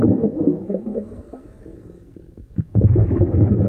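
A scuba diver's exhaled air bubbling out of the regulator underwater: a low gurgling burst of bubbles, a quiet gap of about a second and a half while the diver inhales, then a second burst starting about three seconds in.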